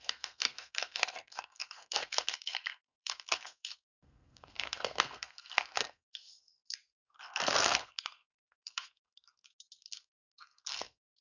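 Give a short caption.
Thin plastic candy wrapper crinkling and crackling as it is handled, with snips and short clicks as scissors cut the bag open.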